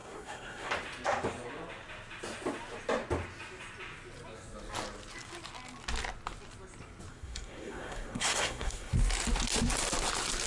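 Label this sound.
plastic wrap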